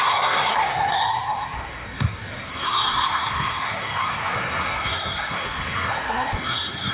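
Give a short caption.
Indoor volleyball rally in a large gym: players and spectators shouting and cheering.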